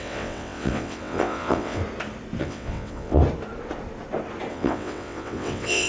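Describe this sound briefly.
Footsteps and handheld-camera handling noise as a person walks and starts down a staircase: a series of scattered knocks and thuds.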